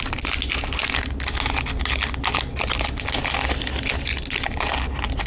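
Foil booster-pack wrapper crinkling and crackling in the hands as it is handled and opened: a rapid, irregular run of small sharp crackles.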